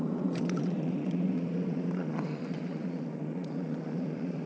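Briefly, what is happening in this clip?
Steady, even-pitched hum of an engine running in the background.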